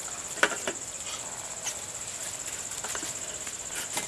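Steady high-pitched drone of insects in the surrounding vegetation, with a few light clicks and knocks, the loudest about half a second in.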